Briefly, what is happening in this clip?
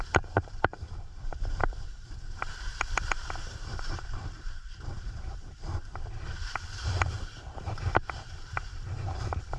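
Wind rumbling over a GoPro's microphone during a ski descent.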